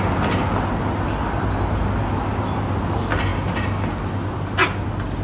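Sulphur-crested cockatoo feeding on fruit: a few short sharp clicks from its beak on the fruit and one brief, harsh squawk about four and a half seconds in, over a steady background hum.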